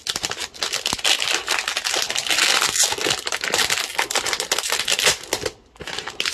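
Foil Pokémon booster pack wrapper being torn open and crinkled in the hands: a dense run of crackling, loudest midway, with a short pause about five and a half seconds in.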